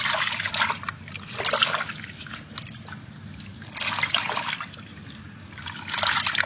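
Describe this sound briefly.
Water sloshing and splashing in short, repeated bursts as hands wash skinned frogs in a pot of water.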